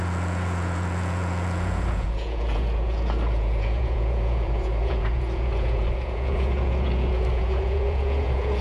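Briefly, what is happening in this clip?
Case IH 1455 tractor's diesel engine running steadily under load while it pulls a trailed field sprayer.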